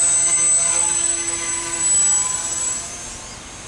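Night Razor RC delta wing's electric motor and propeller whining as the plane is hand-launched, the sound dropping away about three seconds in as it flies off.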